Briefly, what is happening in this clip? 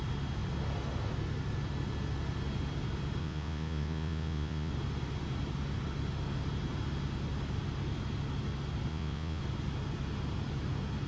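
Helicopter in flight heard from inside the cabin: a steady, unbroken drone with a strong low hum and a faint high whine.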